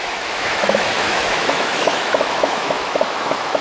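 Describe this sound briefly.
Elephant seals calling over steady surf.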